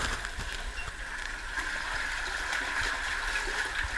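Spring water running and gurgling steadily, with a short knock about a second in.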